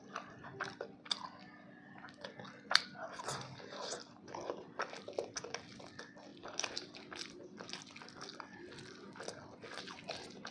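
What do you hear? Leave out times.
Close-miked eating by hand: chewing and lip smacking on a mouthful of rice, fish and curry, with many small wet clicks, while rice is squished together with gravy by hand on the banana leaf.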